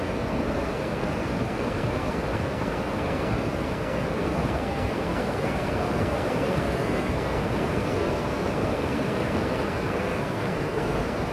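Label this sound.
rapids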